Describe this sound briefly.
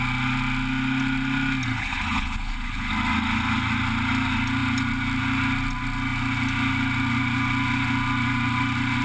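Motorcycle engine running under way, heard up close from the bike itself.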